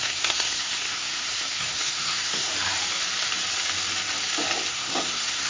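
Mushrooms, onion and capsicum sizzling in a hot kadai in a little coconut oil: a steady frying hiss. A few short taps and scrapes of stirring come in the last couple of seconds.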